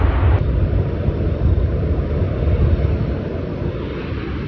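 Jet airliner engines at takeoff power, a deep rumble. About half a second in, the sound cuts abruptly to a duller rumble from another departing jet, which fades slightly.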